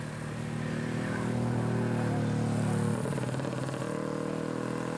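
Road traffic: a vehicle engine running loudly as vehicles pass close by on a hill road. It builds over the first few seconds and drops off sharply about three seconds in.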